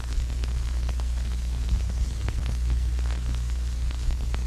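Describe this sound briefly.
Steady hiss with a low electrical hum beneath it and faint, scattered crackles.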